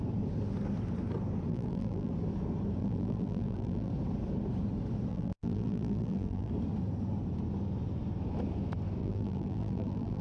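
Engine of a tracked motorized snow tow (motodog) running steadily as it drives along a snowy trail. The sound cuts out for a moment about halfway through.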